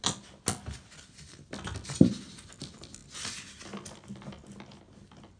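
Steel selector rod and shifter linkage joints clicking and knocking as the rod is slipped onto the shifter and worked into place, with a few sharp metal clicks in the first couple of seconds and the rustle of a gloved hand.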